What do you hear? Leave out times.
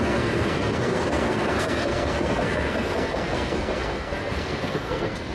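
A train passing close by.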